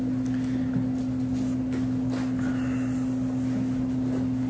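A steady low hum on one unchanging tone, with a few faint light taps.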